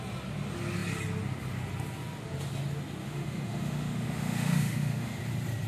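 A motor vehicle's engine rumbling past on the street, swelling to its loudest about four and a half seconds in and then fading.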